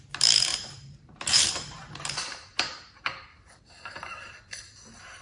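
Ratchet wrench on a cassette lock ring tool unscrewing the Charger 2.1 damper from a RockShox Pike Ultimate fork: three ratcheting strokes about a second apart, then scattered lighter metal clicks and taps.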